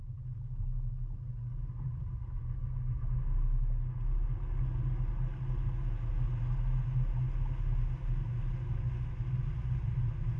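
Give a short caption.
Bass boat's outboard motor powering the boat up to running speed, with water rushing along the hull.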